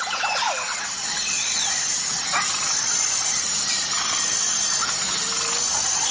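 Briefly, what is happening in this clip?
Outdoor nature ambience.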